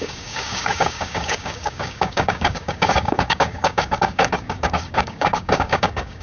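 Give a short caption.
Sliced onions and spices sizzling in oil in a nonstick frying pan, stirred and scraped with a wooden spatula.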